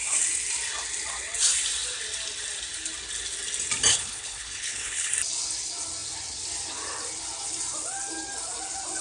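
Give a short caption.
Chicken breasts frying in oil in a cast-iron skillet: a steady sizzle, with a few sharp knocks against the pan.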